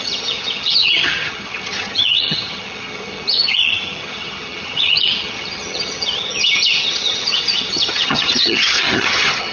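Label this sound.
bird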